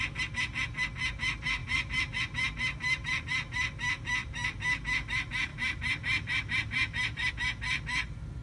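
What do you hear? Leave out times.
Peregrine falcon cacking.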